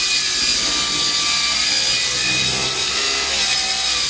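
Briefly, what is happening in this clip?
Table saw running and ripping a long Sapele board along the fence.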